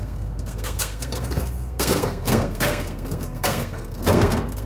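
Stamped aluminum shake shingles clicking and rattling against each other and the deck as they are slid and set into place: an irregular run of light metallic knocks, with a stronger cluster a little past the middle.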